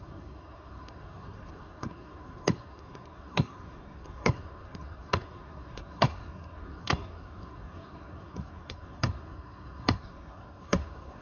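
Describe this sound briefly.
Blade chopping.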